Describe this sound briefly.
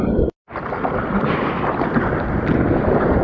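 Rushing, splashing seawater and wind on an action camera's microphone at the surface of breaking surf, picked up beside a bodyboard.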